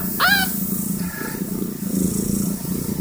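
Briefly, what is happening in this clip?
Mother cat purring steadily and quietly while her newborn Snowshoe Siamese kittens nurse.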